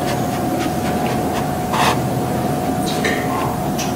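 Baby aye-aye squawking once, loudly and sharply, right at the very end. Before that it is mostly quiet: a faint steady hum, a few tiny ticks, and one soft short rustle about two seconds in.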